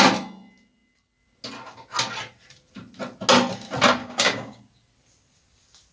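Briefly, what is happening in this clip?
Irregular metallic clicks, knocks and clatters of pliers and hands working inside a microwave oven's sheet-metal case as the mains filter board and power cord are pulled out, with a few louder strikes among them.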